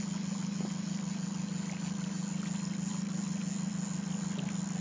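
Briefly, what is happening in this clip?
Boat's motor running steadily with a low, even hum and a hiss above it.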